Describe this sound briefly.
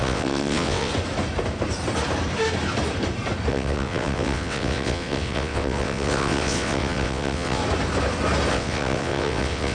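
Loaded coal hopper cars rolling past close by: a loud, steady rumble of steel wheels on rail, with the clickety-clack of wheels over rail joints.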